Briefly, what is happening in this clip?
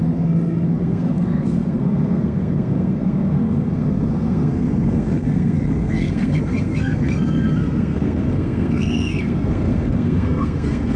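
Steady cabin noise of an Airbus A321-211 heard from a seat over the wing, its CFM56-5B turbofan engines running at climb power with a deep, even rumble.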